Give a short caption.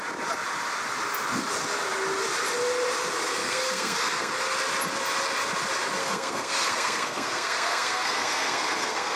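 Airbus A350-900's Rolls-Royce Trent XWB turbofan engines spooling up to takeoff power.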